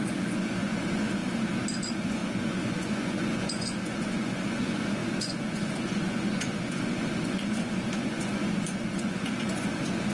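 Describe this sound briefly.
Water at a rolling boil in a stainless-steel saucepan of cockles, bubbling steadily.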